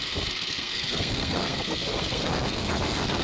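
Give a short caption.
Synergy N5 nitro RC helicopter being started.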